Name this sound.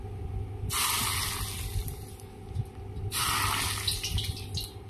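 hot oil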